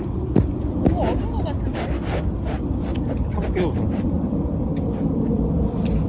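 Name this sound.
ambience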